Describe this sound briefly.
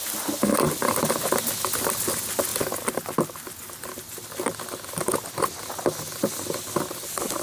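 Footsteps crunching and rustling through dry fallen leaves and grass.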